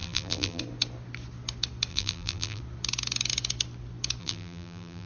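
Ratchet mechanism of a Snap-On ratcheting screwdriver clicking as the steel shaft is turned in the handle: single clicks at first, then a fast run of clicks about three seconds in, then a few more.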